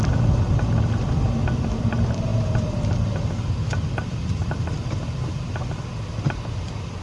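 Low, steady engine and road rumble of a car driving, fading out gradually.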